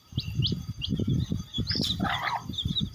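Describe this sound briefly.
Village chickens (ayam kampung) feeding.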